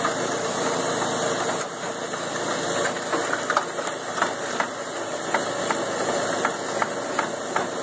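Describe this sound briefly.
Vintage Jaeger cement mixer running.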